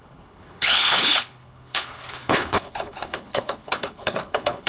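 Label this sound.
cordless drill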